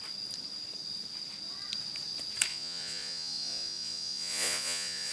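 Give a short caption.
A steady, high-pitched insect trill, held on one tone.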